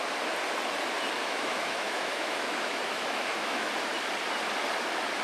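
Steady rushing of a shallow river flowing over rocks and stones.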